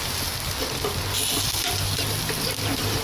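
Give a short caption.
Chicken pieces on metal skewers sizzling over hot charcoal on a mangal grill, a steady hiss broken by scattered sharp clicks and pops.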